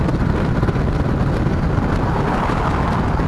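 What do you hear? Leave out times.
Chopper-style motorcycle engine running steadily at cruising speed, with wind rushing over the microphone.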